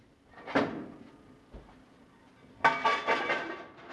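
Cast iron skillet clattering on an electric stove's coil burner: a single knock about three-quarters of a second in, then from about three seconds in a louder run of ringing metal-on-metal clanks.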